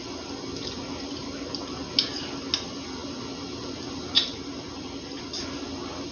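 A protein shake being sipped through a straw: a handful of short, sharp sucking sounds spaced a second or so apart, the loudest about four and five seconds in, over a steady low hum.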